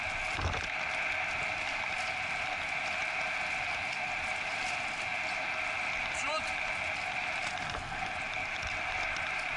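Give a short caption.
Steady rolling and rattling noise of a dog-training cart running over a dirt trail behind a husky team.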